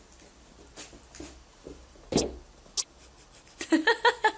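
A plastic basin knocks and scrapes on a wooden floor as a cat tips it over, with one loud thump about halfway and lighter knocks around it. Near the end comes a quick run of laughter.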